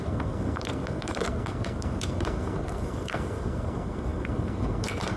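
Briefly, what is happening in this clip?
Plastic candy bag crinkling and rustling in scattered short bursts as it is handled and a sour gummy ribbon is taken out.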